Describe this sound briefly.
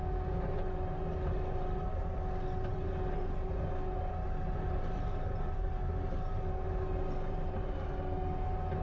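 Kubota SVL95-2s compact track loader's diesel engine running steadily as the machine drives, heard from inside the cab: a constant low drone with a steady hum over it.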